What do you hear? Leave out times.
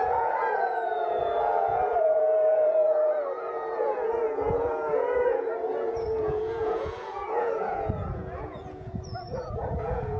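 A yard of Alaskan and Siberian huskies howling in chorus: many overlapping, wavering howls at once, rising and falling in pitch without a break.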